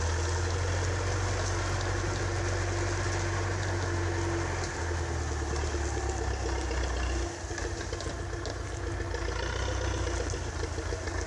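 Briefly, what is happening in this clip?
MTZ-82 tractor's four-cylinder diesel engine running steadily.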